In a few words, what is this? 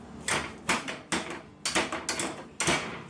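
potato masher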